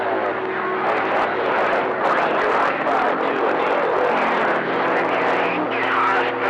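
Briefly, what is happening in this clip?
CB radio receiver on channel 28 picking up distant skip.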